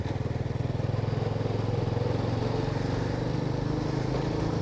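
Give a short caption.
Motorcycle engine running under way, with a steady low drone.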